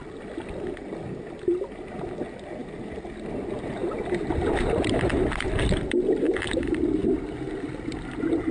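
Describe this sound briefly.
Muffled underwater noise picked up by a submerged camera: water moving and gurgling.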